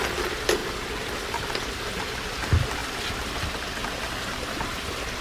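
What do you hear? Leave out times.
Steady trickle of running water from a garden water feature.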